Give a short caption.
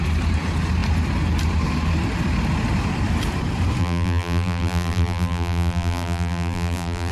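Steady street noise of road traffic going by, with a deep rumble throughout.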